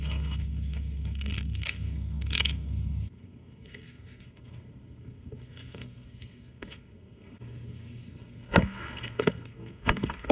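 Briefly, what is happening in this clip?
Rustling and crunching of footsteps through forest undergrowth over a steady low hum, which cuts off abruptly.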